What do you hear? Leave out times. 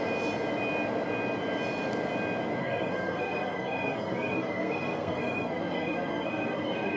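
V/Line N class diesel-electric locomotives: the steady rumble of an idling locomotive's EMD V12 two-stroke diesel.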